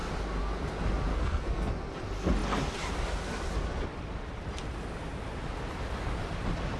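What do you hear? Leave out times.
Wind buffeting the microphone over the rush of sea water around a boat at sea: a steady noisy rush with a deep rumble underneath and a couple of faint clicks.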